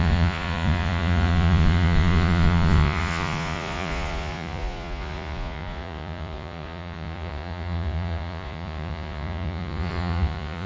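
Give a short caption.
Ford 7610 tractor's four-cylinder diesel engine running as the tractor drives and turns.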